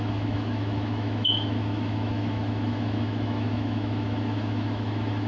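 Green beans and onions stir-frying in oil in a wok on high flame over a steady low hum, with one short, high metallic clink about a second in.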